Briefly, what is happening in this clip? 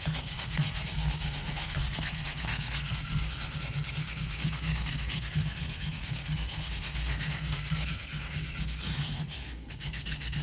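Opinel knife blade held flat and rubbed back and forth on a wet Shapton Kuromaku 1000-grit waterstone.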